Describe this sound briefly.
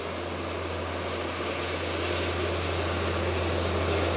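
A diesel train approaching, its engine drone growing steadily louder.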